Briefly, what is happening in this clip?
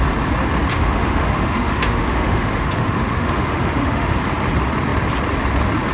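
Steady city street traffic noise with people talking in the background.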